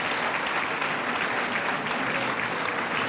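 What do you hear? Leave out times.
Theatre audience applauding, a dense steady clatter of many hands.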